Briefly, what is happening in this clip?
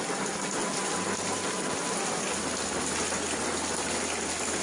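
Steady rain falling on clay-tile and thatched roofs and wet, puddled ground, with water running off the roof edges.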